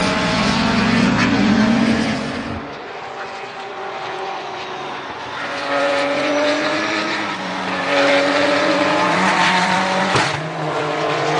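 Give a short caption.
Race cars, among them a SEAT Leon TCR touring car, passing one after another at racing speed. Their engines rise in pitch through upshifts and fall away as each goes by.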